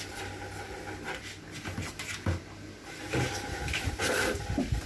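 A few light clicks and knocks and a brief scrape a little past the middle, from hands handling the metal front-panel cover flap of an Accuphase E-406V amplifier. The flap is being pressed shut to check that it now sits flush.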